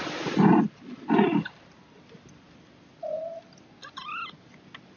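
Cats meowing: two loud, harsh cries in the first second and a half, then two short, thin, high kitten mews about three and four seconds in.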